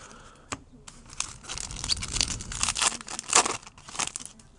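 Foil wrapper of a 2009 SP Authentic baseball card pack being torn open and crinkled by hand: a run of crackles that grows denser and louder about one and a half seconds in, loudest about three and a half seconds in.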